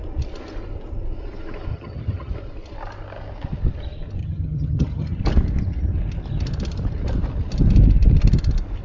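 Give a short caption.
Bicycle rolling over cobblestones, its tyres and frame rattling in a dense run of small irregular clicks and knocks over a low rumble.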